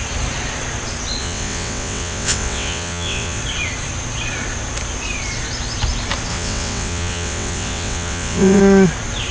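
Bonsai shears snipping a twig once, a sharp click about two and a half seconds in, over outdoor background with small birds chirping. Near the end a brief low steady tone sounds for about half a second.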